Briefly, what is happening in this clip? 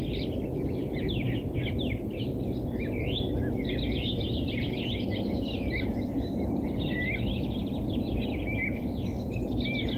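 Several songbirds singing at once, a continuous chorus of chirps and quick repeated trills, over a steady low rumble of background noise.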